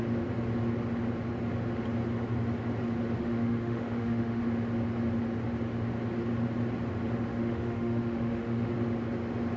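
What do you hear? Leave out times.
Steady mechanical hum over an even rushing noise, with no change in pitch or level.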